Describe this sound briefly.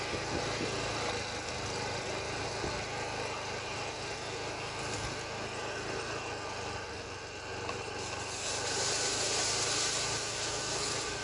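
Motorcycle engine running steadily while riding along a dirt trail.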